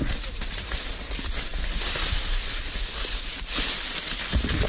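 Dry reeds and grass rustling and crackling as they brush against the body and gun of someone pushing through thick cover on foot, with a low rumble underneath and a thump near the end.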